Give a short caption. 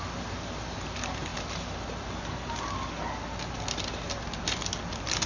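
Soup at a rolling boil, bubbling steadily.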